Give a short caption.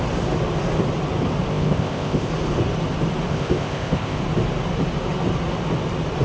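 Steady rush of hurricane wind and rain around a moving car, over the low, even drone of the car on the road.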